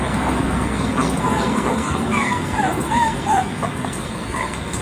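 A young puppy, about two weeks old, giving a run of short, high-pitched squeaking whimpers, one after another from about a second in.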